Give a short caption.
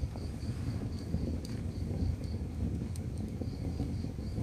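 Wood fire of split kindling and logs burning.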